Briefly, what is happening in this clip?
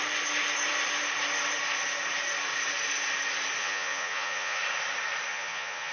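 Boeing 767-300 twin jet engines on the landing rollout.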